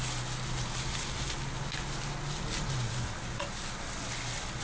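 Plastic bag crinkling as it is squeezed and thick gel surfactant is poured from it into a bucket of water, with a couple of soft clicks over a steady low hum.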